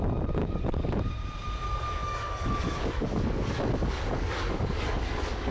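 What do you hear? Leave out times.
Strong wind buffeting the microphone, a loud gusty rumble, over a jet airliner accelerating down the runway.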